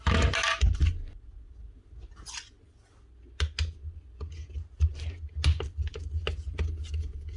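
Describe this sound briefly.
A small electric power tool's motor spins in a few short bursts, between many clicks and knocks of tools and parts being handled on the bench.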